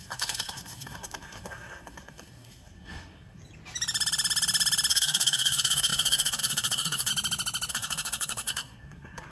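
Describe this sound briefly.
Squirrel scolding.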